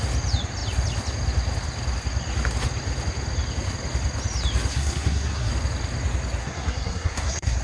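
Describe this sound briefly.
Rural outdoor ambience.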